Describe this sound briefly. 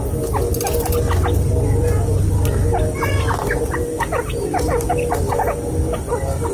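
Grey francolins giving faint, short clucking calls, scattered irregularly.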